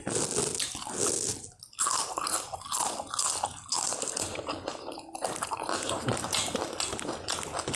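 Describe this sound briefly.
Close-miked eating sounds: irregular sharp, crisp crunches and chewing as a mouthful of rice, pickle and raw spring onion stalks is bitten and chewed.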